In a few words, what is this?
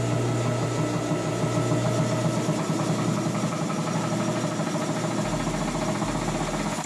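air compressor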